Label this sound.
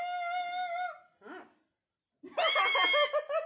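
parrot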